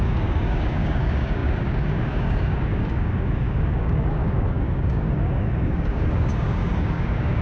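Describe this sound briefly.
Steady street-traffic and road noise heard from a moving vehicle: a low engine hum under an even hiss of tyres and passing traffic, with no single event standing out.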